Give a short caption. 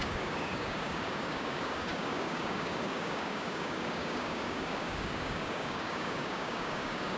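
Steady rushing outdoor noise of wind and the river in the gorge below.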